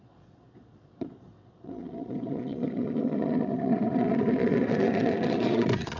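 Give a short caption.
Small die-cast toy jeep rolling down the slope of a plastic tub.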